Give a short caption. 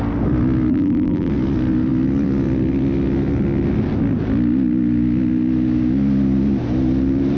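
Honda TRX450R sport quad's single-cylinder four-stroke engine, ridden hard on sand.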